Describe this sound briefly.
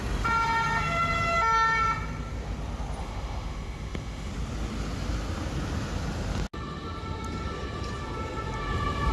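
French two-tone emergency-vehicle sirens alternating between two pitches, over road-traffic and engine rumble.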